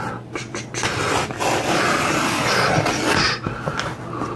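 Small cutter blade slitting along the edge of a cardboard record mailer: a rough scraping for about two seconds, then a sharp click a little past the middle.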